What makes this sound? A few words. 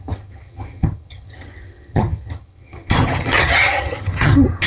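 fabric rustling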